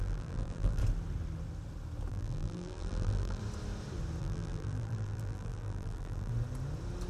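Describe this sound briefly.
Car engine and road rumble while driving, the engine note gliding up, holding and falling back again and again as the car speeds up and slows. A few sharp knocks cut through now and then.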